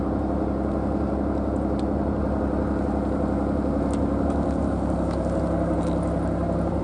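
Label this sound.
engine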